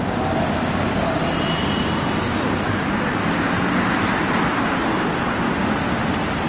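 Steady road traffic noise from cars on the street alongside.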